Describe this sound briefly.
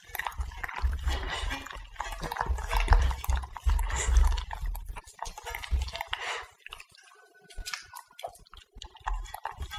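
Two Italian greyhounds licking stainless steel bowls clean of raw minced duck: wet lapping, smacking and tongue clicks, with low knocks as the bowls shift on the tray.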